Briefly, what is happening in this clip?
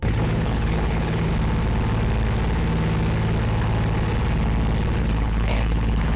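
A small motorboat's engine runs loud and steady, holding an even speed as the boat cruises along.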